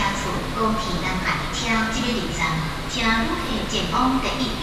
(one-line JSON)
{"title": "Taipei, Taiwan - The train travels", "date": "2017-01-17 09:02:00", "description": "Walking in the station platform, The train travels, Station Message Broadcast", "latitude": "25.05", "longitude": "121.52", "altitude": "19", "timezone": "GMT+1"}